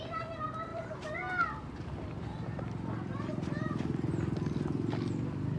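Voices of people close by, then a low, even rumble like an engine running, which grows louder from about two and a half seconds in.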